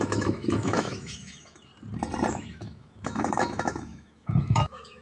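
Indian jujubes tipped from a plastic colander into a steel bowl, the hard little fruits rattling and clattering against the metal and each other. The clatter comes in several separate bursts, the last with a low thud.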